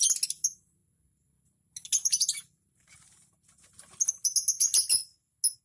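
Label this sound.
lovebird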